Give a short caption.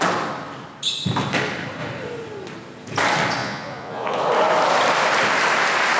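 A squash rally in a large hall.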